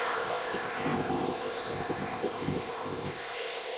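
Jet airliner's engines running with a steady whine over a constant rush as the aircraft manoeuvres on the runway turning pad before departure.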